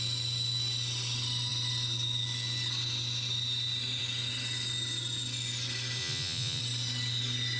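Grizzly G0555X 14-inch band saw running, its blade cutting through a softwood board fed by hand: a steady low motor hum with a steady high whine above it.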